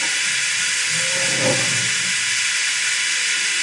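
TIG welding arc burning steadily as a weld is laid on the block, a constant hiss.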